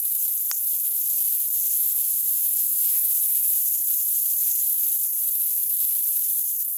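Steady high-pitched hiss of recording noise in a silent room, with one faint short click about half a second in.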